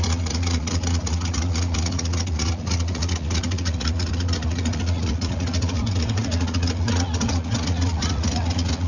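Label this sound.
car engine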